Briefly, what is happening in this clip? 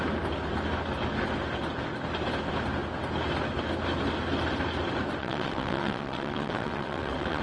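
Road noise heard inside a car cruising on a concrete highway: steady tyre and wind noise over a low engine hum.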